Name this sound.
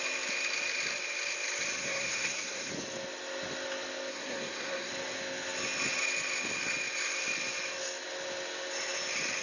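bandsaw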